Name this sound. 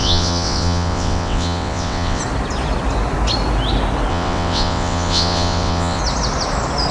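birds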